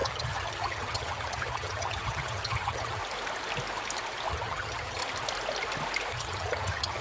Sound of water, Small streams, Streams and Drop
Zoom H2n MS+XY
Puli Township, Nantou County, Taiwan, 28 April 2016, ~10:00